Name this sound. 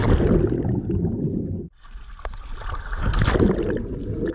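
pool water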